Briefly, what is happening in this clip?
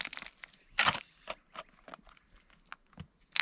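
A long-handled digging tool chopping into loose, clumpy soil and breaking it up.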